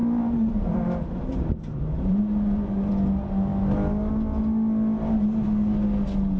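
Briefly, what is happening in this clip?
Peugeot 206 S16's 2.0-litre four-cylinder engine at high revs on a race track, heard from inside the cabin.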